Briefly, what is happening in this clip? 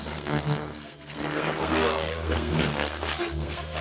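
Align T-REX 700X electric RC helicopter.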